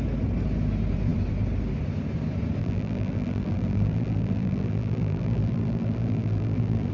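Bus engine running under way, heard from inside the bus as a steady low drone, its pitch rising gradually over the last few seconds as it speeds up.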